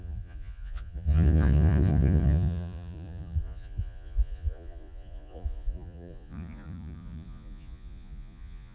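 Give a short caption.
Scuba diver breathing underwater through a regulator.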